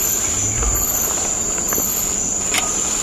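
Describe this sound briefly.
Steady high-pitched shrill of tropical forest insects, droning without a break.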